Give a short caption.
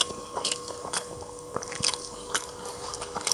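A man chewing a mouthful of yellow rice with fried side dishes: scattered faint wet mouth clicks and smacks at irregular intervals, over a faint steady hum.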